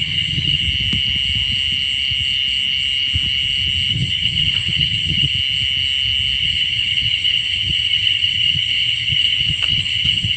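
Loud insect chorus: a steady high-pitched buzz with a fast pulsing shimmer above it, over a low irregular rumble.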